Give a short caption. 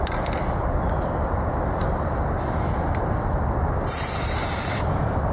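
Aerosol spray paint can spraying black paint onto the metal parts of a kerosene heater: three bursts of hiss.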